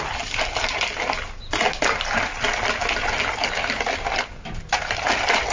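Wire whisk beating an egg and crushed-walnut batter in a bowl: a fast run of clicks and scrapes of the wires against the bowl, pausing briefly twice.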